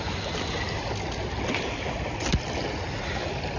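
Shallow creek riffle running steadily, with one sharp click a little under two and a half seconds in.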